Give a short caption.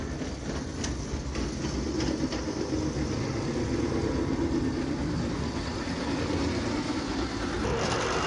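Tinplate O-gauge toy train running on metal three-rail track, its wheels rattling over the rails with a steady high-pitched motor whine.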